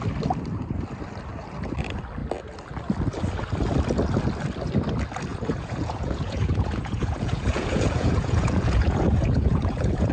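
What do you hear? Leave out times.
Small waves lapping and splashing against shoreline rocks, with wind buffeting the microphone.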